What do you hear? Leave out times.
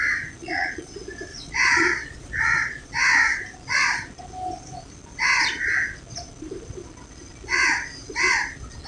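House sparrows chirping.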